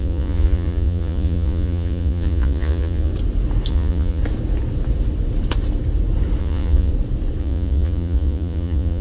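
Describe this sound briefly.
Steady low rumble and hum of room ventilation in a large training room, with a few faint soft clicks and rustles as socks are pulled onto a manikin's feet.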